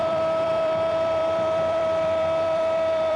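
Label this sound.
commentator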